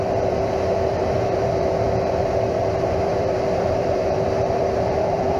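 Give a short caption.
Steady jet noise heard inside a fighter cockpit in flight: an even, unchanging rush of engine and airflow with a steady hum running through it.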